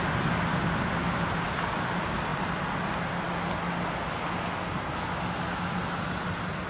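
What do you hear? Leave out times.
Road traffic on a wet street.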